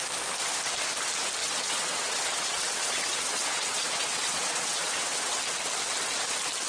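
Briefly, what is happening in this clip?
Steady heavy rain: an even, unbroken hiss of countless drops pattering on a hard surface, with no change in strength.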